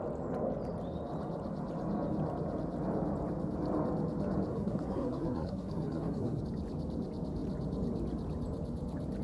Elisabethweg, Berlin, Germany - Fast flowing river Panke, gloops, three planes and a water sprinkler
The sound of the wealthy back gardens of Pankow.
20 April 2019, ~12:00